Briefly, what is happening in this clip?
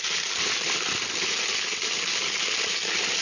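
Thin clear plastic wrapping crinkling and crackling continuously as it is handled and pulled open around a fabric bag.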